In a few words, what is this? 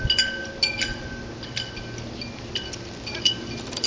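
bell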